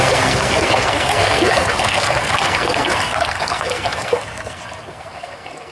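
Running water trickling and babbling, fading out gradually.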